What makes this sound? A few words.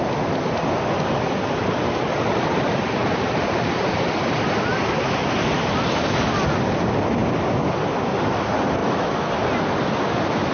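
ocean waves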